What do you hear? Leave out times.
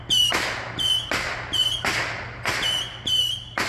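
Fireworks going off.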